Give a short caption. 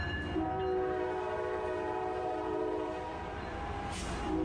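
Brookville BL36PH diesel-electric locomotive and its bilevel coaches passing close by, the engine running with a steady low hum.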